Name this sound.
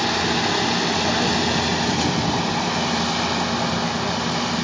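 combine harvester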